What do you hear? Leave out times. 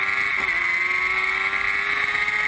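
Formula Jedi single-seater racing car's motorcycle engine at full throttle, heard from the cockpit.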